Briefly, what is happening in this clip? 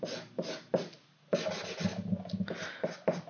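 Felt-tip Sharpie marker drawing on paper.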